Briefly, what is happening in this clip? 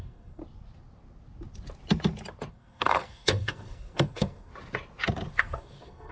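Irregular metallic clicks, knocks and rattles of hand tools and engine-bay parts as a spark plug is worked on down beside a Ram 2500's 6.4L Hemi.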